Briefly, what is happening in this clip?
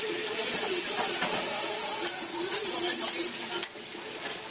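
Razor clams sizzling in oil on a hot flat-top griddle.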